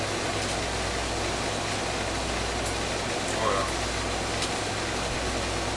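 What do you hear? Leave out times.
A steady low hum under constant background hiss.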